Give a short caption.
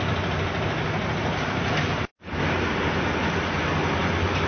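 Steady drone of a jangar pontoon ferry's engine under way, mixed with the wash of water and wind noise.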